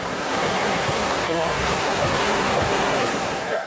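Fast-flowing floodwater in a swollen river making a steady rushing noise, which fades out just before the end.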